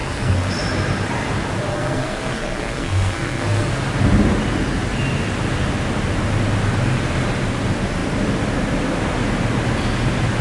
São Sebastião, Portugal - Igreja Matriz
The preaching sound at Igreja Matriz, and the reverberation architecture.
Açores, Portugal, 12 August 2019